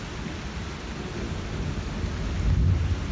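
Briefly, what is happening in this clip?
Thunder rumbling in repeated rolls over steady rain.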